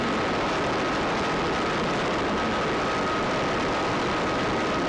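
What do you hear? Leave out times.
Steady running noise of a battery-electric FPV plane in flight: motor and propeller with rushing air, as picked up on board.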